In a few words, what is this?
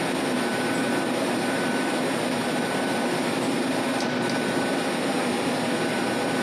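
piezo actuator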